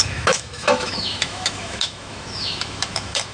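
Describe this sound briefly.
Hen's eggs being cracked one after another by tapping them with a knife, many sharp clicks and clinks of knife on shell and against a steel pot, over a low background murmur.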